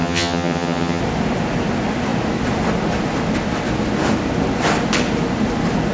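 Steady room hiss with a few faint soft taps and rustles as a person walks out on his hands over an exercise ball on a carpeted floor.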